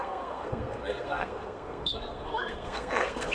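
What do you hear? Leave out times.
Many voices shouting and cheering after a penalty-stroke goal in a women's field hockey match.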